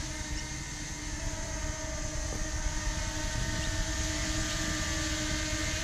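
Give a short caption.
DJI Mini 2 quadcopter hovering close by: a steady buzzing whine from its four propellers, its pitch wavering slightly as the drone holds and adjusts its position.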